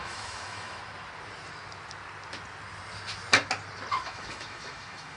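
A sharp click about three and a half seconds in, followed by a few lighter knocks and another click near the end, over a steady low hiss.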